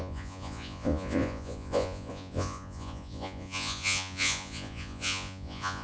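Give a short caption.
Welsh corgi eating chunks of vegetables from a plastic slow-feeder bowl: irregular crunching and chewing, with frequent short clicks.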